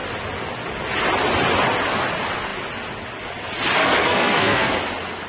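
Sea waves washing in, a hiss that swells and fades twice.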